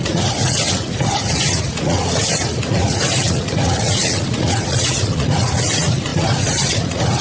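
Premade-pouch vacuum packing machine running, with a hiss of air about one and a half times a second over a steady machine hum.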